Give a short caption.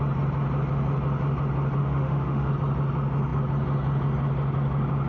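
British Rail Class 52 'Western' diesel-hydraulic locomotive's twin Maybach V12 engines running close by with a loud, steady drone.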